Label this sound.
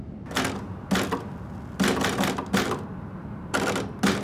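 typewriter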